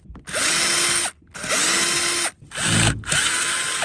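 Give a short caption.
A cordless drill/driver with a Phillips bit is backing screws out of a vacuum's plastic base housing. It runs in about a dozen short bursts, each with a whine that rises as the motor spins up.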